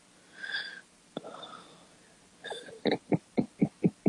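A man laughing into a close microphone: a run of about eight short, breathy pulses, about four a second, starting about two and a half seconds in after a faint breath.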